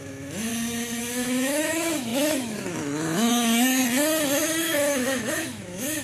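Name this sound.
nitro RC engine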